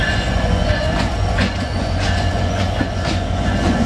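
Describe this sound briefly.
Diesel-electric locomotive of a passenger train passing close by.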